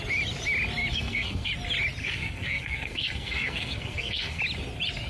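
Budgerigars chirping: a dense, unbroken run of short, high, arching chirps, several a second.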